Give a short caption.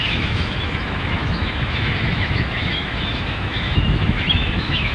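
Scattered short chirps of small songbirds over a steady low rumble.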